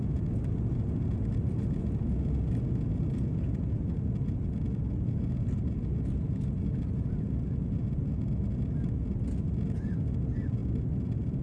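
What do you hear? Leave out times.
Jet airliner at takeoff power, heard from inside the passenger cabin. It is a loud, steady, low roar of engine and airflow noise that carries on through the takeoff roll, liftoff and initial climb.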